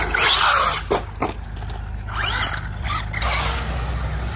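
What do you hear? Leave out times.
Electric radio-controlled car running, its motor whine rising and falling with the throttle.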